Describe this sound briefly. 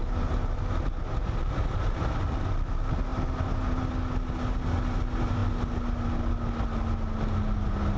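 Porsche 930 Turbo's turbocharged flat-six heard from inside the cabin over heavy road and wind rumble.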